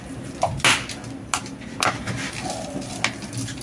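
Small metal mesh sieve of powdered sugar being tapped to dust it over pastries: about five sharp light taps, the loudest about a second in.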